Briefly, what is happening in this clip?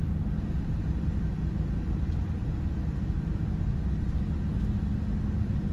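Bus engine and road noise.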